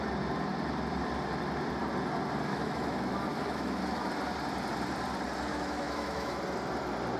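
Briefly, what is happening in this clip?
Class 158 diesel multiple unit moving off and passing close by, its underfloor diesel engines running loud and steady.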